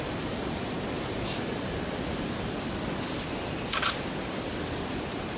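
Steady, high-pitched drone of rainforest insects, two continuous tones at different pitches; the higher one stops about four seconds in. A short sharp sound is heard just after three and a half seconds in.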